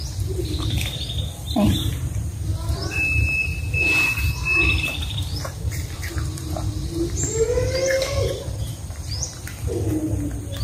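Young macaques giving short squeaks and coos, scattered calls that rise and fall, the loudest a falling squeal about one and a half seconds in and a longer drawn-out coo about seven and a half seconds in.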